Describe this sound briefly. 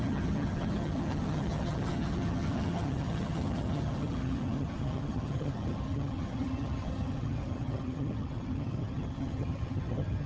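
Mixed freight train's cars (autoracks and tank cars) rolling past on the rails.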